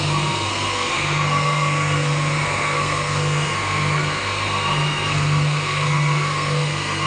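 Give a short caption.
Three-motor semiautomatic glass beveling machine running: its motors drive diamond wheels that grind a straight glass edge under a flow of coolant water. The result is a steady machine hum and whine, with a low hum that keeps cutting in and out.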